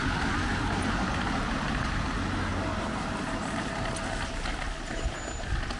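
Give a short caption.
Town street sound.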